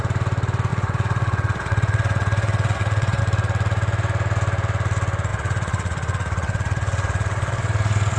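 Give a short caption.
The Kohler engine of a 1968 Gravely Commercial 12 walk-behind tractor runs steadily while the tractor pushes snow with its plow blade.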